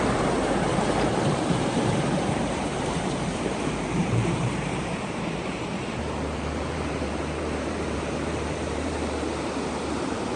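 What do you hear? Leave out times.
Fast-flowing creek rushing over rocks and riffles.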